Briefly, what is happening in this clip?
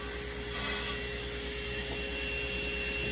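Powermatic table saw running with a steady whine while a board is fed through the blade for a rip cut.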